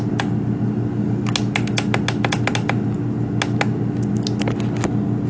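Clicking of a FrSky Taranis X9D Plus radio transmitter's menu buttons being pressed to page through its screens: scattered single clicks, with a quick run of about ten clicks between about a quarter and a half of the way in. A faint steady low hum underneath.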